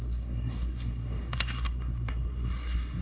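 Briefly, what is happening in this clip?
Scattered light clicks of a chainsaw chain and a small metal depth-gauge tool being handled on the bar, which is clamped in a vise. A steady low hum runs underneath.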